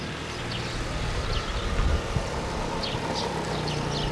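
Small 50cc four-stroke scooter engine (139QMB) running as the scooter rides toward the microphone, getting steadily louder. Short high chirps sound here and there over it.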